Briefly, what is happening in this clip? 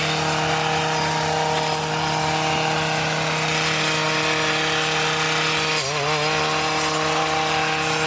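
Two-stroke petrol brushcutter running at high revs.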